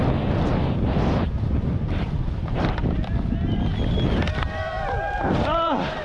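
Heavy wind buffeting on a helmet-mounted camera's microphone over the hiss of skis sliding on snow. From about halfway, spectators' shouts and cheers rise over it as the skier reaches the finish.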